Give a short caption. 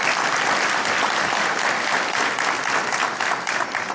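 A large audience applauding, many hands clapping at once.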